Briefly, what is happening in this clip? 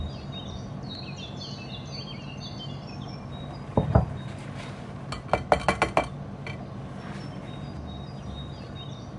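A measuring spoon clinking against a metal sieve over a glass bowl as cocoa powder is knocked off it.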